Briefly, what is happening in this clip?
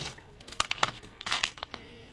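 Scattered light clicks and clacks of small plastic toy pieces being handled, with brief rustling of paper and cardboard as toys are moved about.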